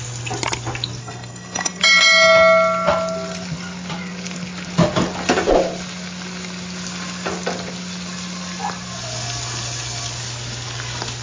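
Tuna and lentil kebabs sizzling steadily as they fry in hot oil in a pan. About one and a half seconds in, a metal clink rings for about a second, and a couple of sharp knocks follow around four and a half to five and a half seconds in.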